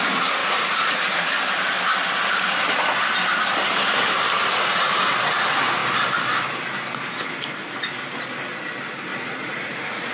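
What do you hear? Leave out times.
Model railway freight train running on the track, its small wheels rattling steadily over the rails.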